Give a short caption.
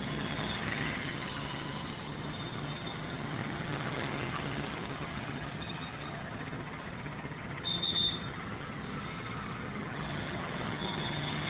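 Street traffic: a steady wash of passing motorcycles, scooters and cars that swells and fades as vehicles go by.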